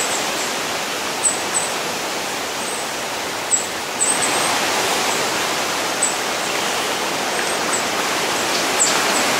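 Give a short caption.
Forest ambience: a steady soft hiss.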